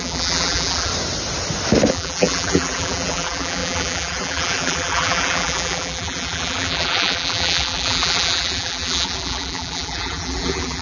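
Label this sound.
insect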